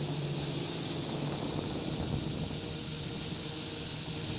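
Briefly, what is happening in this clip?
Multirotor drone's electric motors and propellers humming steadily, picked up by a camera mounted on the drone itself. The pitch steps up and down now and then as the throttle changes during the climb.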